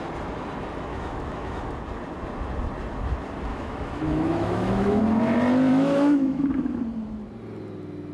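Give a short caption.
Audi R8 V10 Spyder's naturally aspirated 5.2-litre V10 engine and exhaust as the car is driven hard: the engine note climbs in pitch under acceleration and drops back off throttle several times.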